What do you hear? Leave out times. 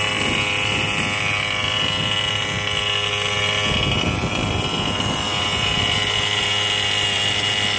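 Losi 5ive-T RC truck's two-stroke gas engine, first running steadily at one pitch.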